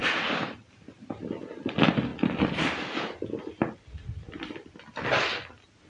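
Hands crushing and crumbling chunks of black-dyed gym chalk and cornstarch: soft crunching and powdery crumbling in uneven bursts as the powder is squeezed and let pour through the fingers, with a few sharp little crackles.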